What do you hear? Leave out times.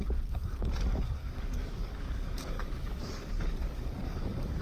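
Mountain bike ridden fast down a rocky dirt singletrack, heard from an on-board camera: wind buffeting the microphone over the rumble of tyres on dirt and stones, with frequent knocks and rattles as the bike hits rocks.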